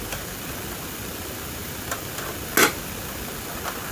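A single sharp click about two thirds of the way in, with a few faint ticks before it and near the end: small plastic kit parts and tools being handled at a modelling bench.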